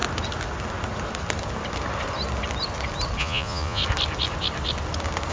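Light spring rain falling, with scattered drops ticking on leaves and grass. About two and a half seconds in, a small bird calls with a few short high chirps, then a quick run of about five notes.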